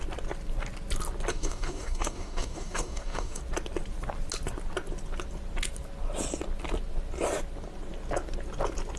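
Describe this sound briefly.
Close-miked eating sounds: wet chewing and smacking of chewy rice cakes and glass noodles in spicy tteokbokki sauce, with many small mouth clicks.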